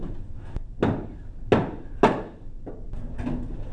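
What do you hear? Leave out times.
Homemade padded swords striking homemade armor and shields in a sparring fight.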